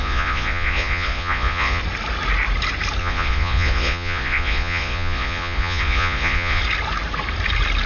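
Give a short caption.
Water rushing and splashing along the hull of a small paddled boat moving downstream.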